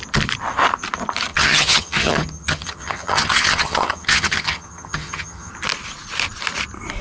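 Plastic packets of soft-plastic fishing lures crinkling and rustling as they are handled and laid on a truck bedliner, in irregular crackles that are busiest in the first half and thin out after.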